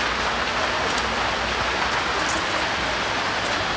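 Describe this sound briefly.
Steady rain falling on a city street, an even hiss.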